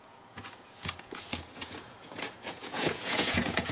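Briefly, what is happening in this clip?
Corrugated cardboard scraping and rubbing as a divider is pulled out of a cardboard shipping box and the box is handled, with small knocks throughout.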